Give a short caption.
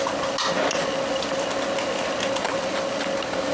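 A hand scraping and picking at the caulk bead around a porcelain toilet base, trying to start it peeling: scattered short scrapes and clicks.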